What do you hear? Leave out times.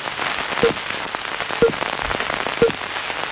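Old-film soundtrack crackle and hiss.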